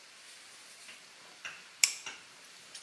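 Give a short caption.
Scattered sharp metallic clicks and taps from hand tools working the screws out of a Honda MR50 engine's stator plate: a screwdriver turning and knocking against the screws and case, with uneven gaps between the strokes.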